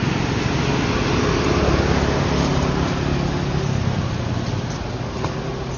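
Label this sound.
vehicle engine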